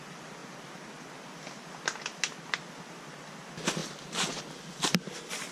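A few sharp plastic clicks as a water bottle is handled, then footsteps crunching through dry fallen leaves.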